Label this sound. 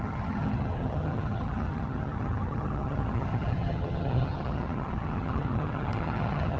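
vehicle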